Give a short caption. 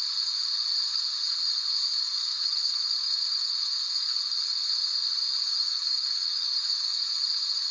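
Steady white-noise hiss, brightest in the high treble.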